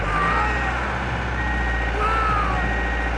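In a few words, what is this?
reversing alarm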